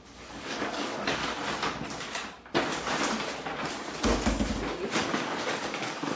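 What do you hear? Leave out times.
Rummaging and rustling while digging for a receipt.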